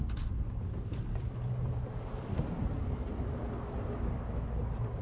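Wind buffeting the microphone over the wash of the sea against a small fishing boat offshore, a steady heavy rush. Two brief clicks come in the first second or so.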